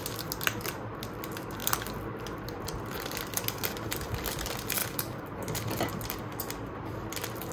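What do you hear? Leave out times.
Plastic snack wrapper of a Jack n Jill Dewberry cookie packet crinkling and rustling as it is handled and pulled open.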